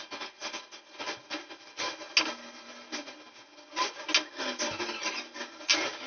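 Small metal clicks and soft rubbing as pliers squeeze metal crimp end clasps onto a leather-and-chain bracelet. Three sharper clicks stand out, the last and loudest about five and a half seconds in.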